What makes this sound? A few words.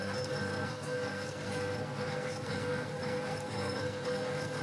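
sand mixer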